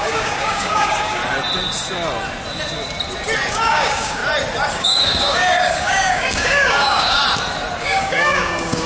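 Wrestling-hall din: wrestling shoes squeaking on the mats in many short chirps, under untranscribed voices of coaches and spectators, with one sharp thump about six and a half seconds in.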